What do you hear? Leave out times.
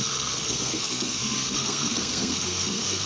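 1977 Suzuki DT9.9 two-stroke outboard pull-started with its cylinder full of carb cleaner.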